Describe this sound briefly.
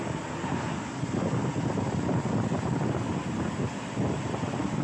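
Buses running in close traffic: engine noise with tyre and road noise.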